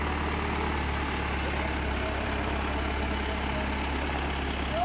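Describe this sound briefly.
Diesel engine of an older John Deere farm tractor running steadily at low revs.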